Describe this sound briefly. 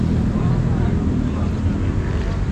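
A car engine idling steadily with a low rumble, with wind on the microphone.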